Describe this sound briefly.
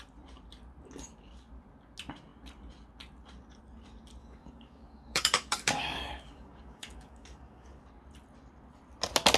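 A person eating ramen: chewing, with many small clicks of a spoon and fork against the bowl.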